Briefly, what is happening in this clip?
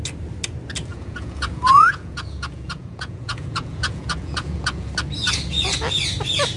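Female Indian ringneck parakeet calling and chattering.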